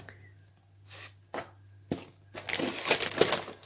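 Plastic tortilla bag crinkling and rustling as a tortilla is drawn out of it: a few separate rustles, then denser crinkling from about two and a half seconds in.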